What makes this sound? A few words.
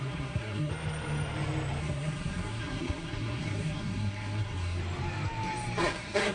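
truck horn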